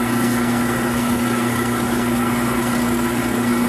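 7x12 mini lathe running steadily in high gear, a constant motor hum with gear whine, while the tool is fed against a plastic bar held in an ER32 collet chuck.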